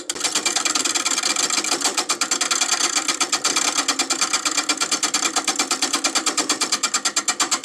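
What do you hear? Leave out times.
Wood lathe running with a steady hum while a turning tool cuts a spinning black walnut bowl blank.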